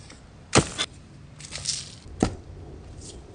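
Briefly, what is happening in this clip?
A series of about a dozen sharp knocks and cracks at irregular intervals, with scraping and rustling between them.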